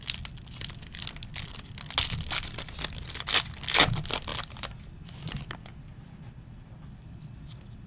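Foil wrapper of a 2021 Topps Inception baseball card pack crinkling and tearing as it is pulled open, loudest about two to four seconds in and dying down over the last couple of seconds.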